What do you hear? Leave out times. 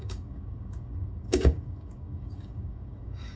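Small metal parts of a Benchmade Mini Bugout pocketknife clicking against each other as it is reassembled by hand.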